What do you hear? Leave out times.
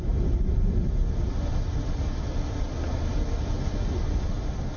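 Steady low rumble with a faint wavering engine hum, as of fire engines running at the roadside.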